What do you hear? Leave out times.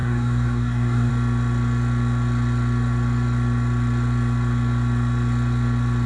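Refrigeration vacuum pump running steadily during a deep evacuation, a constant electric-motor hum that does not change.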